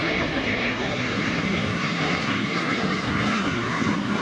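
Airbus A320-family airliner on final approach with its landing gear down, jet engines running with a steady rushing noise and a thin high whine.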